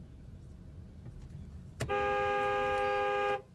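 A car horn sounds one long steady blast of about a second and a half, over the low rumble of the car driving. It is a warning at a car pulling out across the road ahead.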